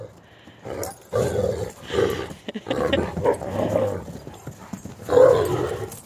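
Wolf dogs growling at each other during rough play-fighting, in a series of bursts, the loudest about five seconds in.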